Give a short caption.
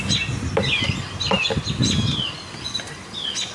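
Small birds chirping throughout, many short calls falling in pitch, with a few sharp clicks and knocks from a plastic box and plastic tubing being handled.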